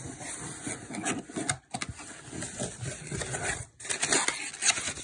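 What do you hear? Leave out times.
Hands handling a cardboard shipping box: peeling paper sticky notes off it and pulling open the cardboard flaps, a run of scraping, rustling and tearing sounds with sharp clicks.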